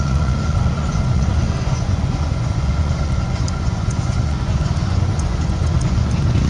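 Motorcycle and car engines idling and running at walking pace in slow parade traffic, with a steady low, pulsing engine note throughout.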